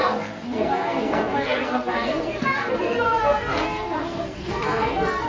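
Many children's and adults' voices chattering over one another in a busy classroom, with no one voice standing out.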